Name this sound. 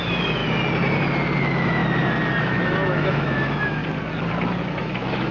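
aircraft engine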